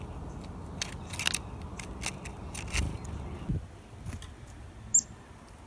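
Sharp, irregular clicks of a black-capped chickadee picking through sunflower seeds in a feeder tray, over a low rumble that drops away partway through. A single short, very high bird chirp about five seconds in.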